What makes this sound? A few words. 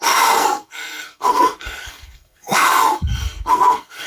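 breathing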